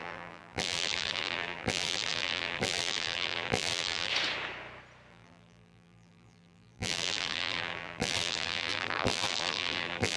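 AR-15 rifle chambered in 6.8 SPC firing eight shots: four about a second apart, a pause of about three seconds, then four more. Each sharp crack trails off in a long echo.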